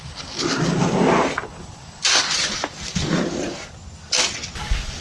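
Steel shovel scraping and digging through a dry pile of soil, sand and Portland cement being mixed by hand for rammed earth. There are soft scraping passes and two sharp scrapes of the blade, about two seconds apart.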